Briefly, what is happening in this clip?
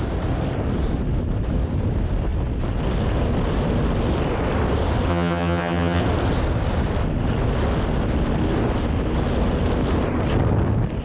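Dirt bike engine running under way, mixed with heavy wind buffeting on a helmet-mounted microphone. Loud and steady, with a few brief dips.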